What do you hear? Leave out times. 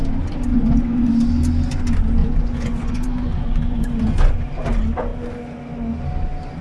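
Komatsu 931.1 harvester's diesel engine and hydraulics running under load, heard from inside the cab.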